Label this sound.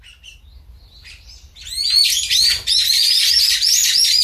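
songbirds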